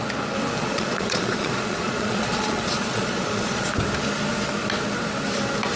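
Small handling sounds from hand-sewing a stuffed fabric toy with needle and thread: a few short sharp ticks, the loudest about four and a half seconds in, over a steady low hum of room tone.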